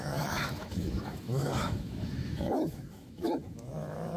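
Black Newfoundland dog giving several deep barks and grumbles, the loudest a falling bark near the middle, then a longer low grumble near the end: demand barking, the dog seeking its owner's attention and play.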